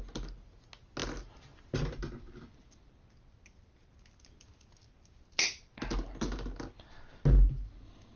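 Small side cutters snipping thin wooden sticks to length, a series of sharp snaps over several seconds, with short pieces clattering onto the cutting mat; a louder knock near the end.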